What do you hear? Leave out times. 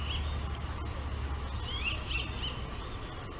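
Birds calling: short chirps in clusters.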